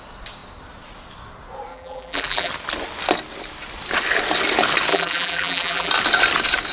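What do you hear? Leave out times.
Raw crayfish tipped from an enamel bowl into a pot of boiling water.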